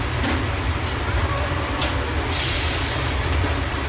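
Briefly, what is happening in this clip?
Ride noise inside an AirTrain JFK car running along its guideway.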